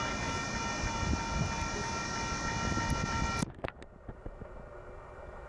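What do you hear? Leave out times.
Union Pacific intermodal stack train standing or barely creeping past.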